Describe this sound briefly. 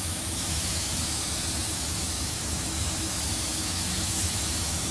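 Compressed-air paint spray gun hissing steadily while laying a wet coat of basecoat, the hiss wavering slowly as the gun sweeps back and forth, with a steady low hum underneath.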